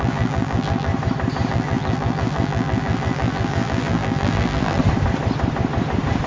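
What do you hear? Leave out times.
Single-cylinder diesel engine of a two-wheel walking tractor running steadily at idle, with an even, rapid chugging.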